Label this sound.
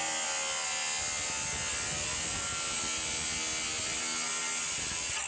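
angle grinder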